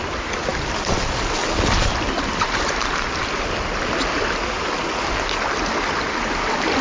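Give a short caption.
Stream water rushing over rocks, a steady noise.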